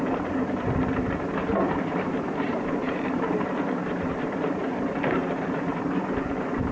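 Ski lift bullwheel and haul rope running: a steady mechanical hum with a light clank about one and a half seconds in and another about four and a half seconds in. The sound cuts out suddenly for a moment near the end.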